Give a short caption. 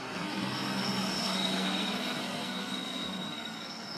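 Street traffic.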